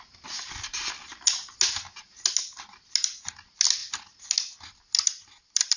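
The ratcheting rear fit-adjustment dial of a bicycle helmet being turned by hand, clicking step by step. A brief rustle comes first, then a run of sharp clicks, often in quick pairs, about two-thirds of a second apart.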